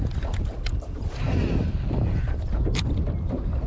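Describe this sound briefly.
Wind buffeting the microphone, a steady low rumble.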